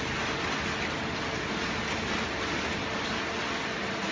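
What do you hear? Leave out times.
Automatic horizontal hydraulic baler for cardboard (OCC) running: a steady, dense machine noise with a hydraulic pump's hum.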